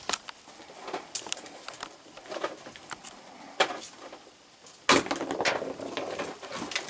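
Raccoons feeding on a wet wooden deck: scattered small clicks and crunches of chewing and food, with soft coo-like calls from the raccoons. About four and a half seconds in comes a sudden louder burst of noise lasting a second or so.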